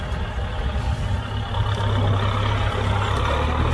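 Kubota M6040 SU tractor's four-cylinder diesel engine running steadily with a low hum, getting a little louder near the end.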